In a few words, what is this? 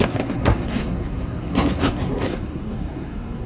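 paper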